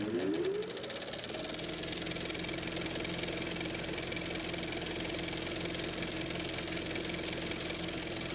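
A machine starting up: its pitch rises for about a second and a half, then it settles into steady, even running.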